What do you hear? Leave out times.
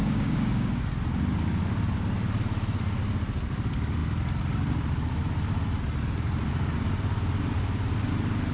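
Off-road vehicle's engine running steadily at low revs, close to the microphone.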